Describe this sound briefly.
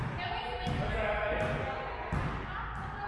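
Voices talking in an echoing gymnasium.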